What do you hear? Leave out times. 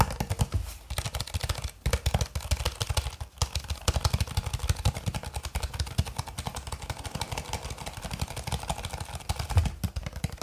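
Clear plastic water bottle squeezed and twisted in the hands right up close, giving a continuous dense crackling of the ridged plastic with low handling thumps mixed in.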